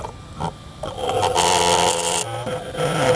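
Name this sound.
drone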